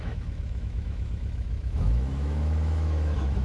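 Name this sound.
car engine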